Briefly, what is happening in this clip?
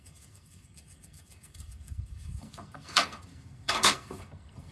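Gloved hands handling a raw spatchcocked chicken on a wire rack in a metal sheet pan as it is rubbed with seasoning and turned over.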